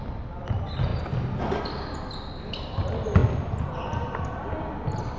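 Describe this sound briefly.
Basketball game on a hardwood gym floor: the ball bouncing in scattered knocks, short sneaker squeaks, and players' voices calling out in the hall.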